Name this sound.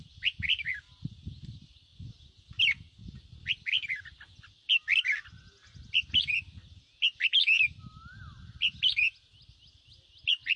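bulbul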